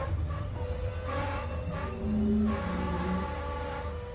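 Sri Lanka Railways passenger coaches rolling slowly past close by on the adjacent track: a deep steady rumble of wheels on rails, with thin squealing tones coming and going above it.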